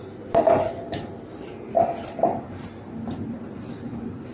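Knife slicing a banana over a steel mixer jar, with a few short knocks of the blade and slices against the metal, about four in all.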